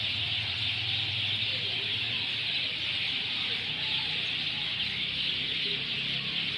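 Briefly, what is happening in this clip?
Many birds chirping at once in a dense, steady chorus with no pauses.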